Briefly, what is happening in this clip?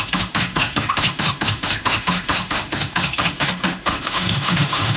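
Wire whisk beating a thin, watery sauce in a stainless steel bowl.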